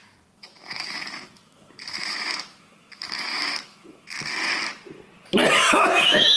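Five hard sniffs through the nose, about a second apart, as a man tries to suck cola up a drinking straw with his nostril. About five seconds in they give way to a loud outburst of spluttering and laughter.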